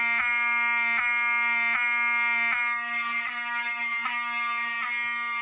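Wheelock mechanical fire alarm horn strobes sounding in alarm: a loud, continuous buzzing horn tone with a slight hitch about every three-quarters of a second. It cuts off abruptly at the very end.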